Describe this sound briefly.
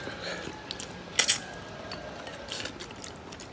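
People eating braised chicken heads: close-up chewing and sucking at the meat, with many short crunches and clicks.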